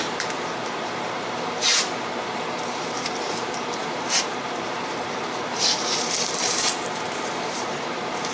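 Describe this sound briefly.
White cloth athletic tape being pulled off the roll, torn and pressed onto a wrist and hand.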